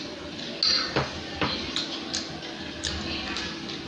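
Metal spoon clicking and scraping against a glass plate as rice is scooped up: a run of irregular light clicks, with one sharper clink about a second in.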